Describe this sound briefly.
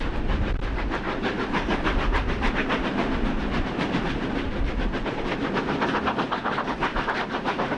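Steam locomotives 3016 and 3642 hauling a train uphill, heard from a carriage behind them: a fast, steady run of exhaust beats mixed with wheels clattering on the rails.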